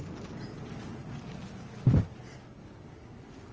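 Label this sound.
bed platform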